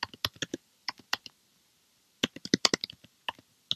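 Typing on a computer keyboard: faint, quick key clicks in short runs, with a pause of about a second midway.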